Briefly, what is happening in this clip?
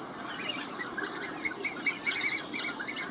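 Birds chirping over a steady high-pitched whine.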